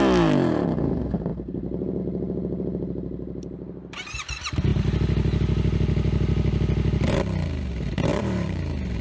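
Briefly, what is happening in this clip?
Yamaha MT-07 parallel-twin engine through an SC Project aftermarket exhaust, revved repeatedly from idle.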